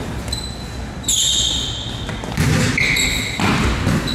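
Basketball sneakers squeaking on the hardwood gym floor, with a basketball thudding twice, about half a second apart, around two and a half seconds in.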